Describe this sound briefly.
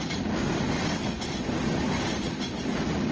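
Freight cars of a passing train (tank cars, covered hoppers and boxcars) rolling by at close range.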